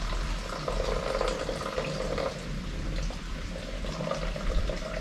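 Broth trickling and dripping from a squeezed straining cloth into a bowl, faint.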